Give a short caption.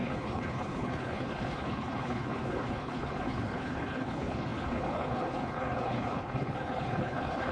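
Metra commuter train with a diesel locomotive at the station platform.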